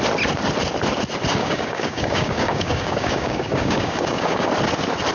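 Hoofbeats of two horses galloping on the loose dirt of a round pen: a rapid, irregular run of thuds over a steady rushing noise.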